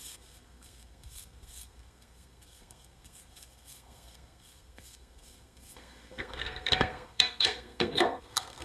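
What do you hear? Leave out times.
Hand-work sounds on a stopped lathe: knocks and handling of a manzanita burl in the chuck early on, faint brush strokes on the burl in a quiet stretch.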